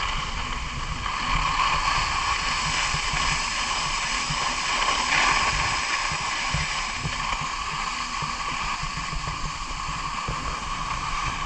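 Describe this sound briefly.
Skis hissing and scraping steadily over snow.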